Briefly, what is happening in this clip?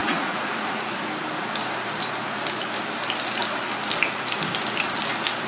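Battered shredded tempura frying in hot oil in a deep fryer.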